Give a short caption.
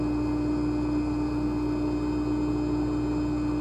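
Jacuzzi running: a steady motor hum with one strong low tone over an even wash of churning water, unchanging throughout.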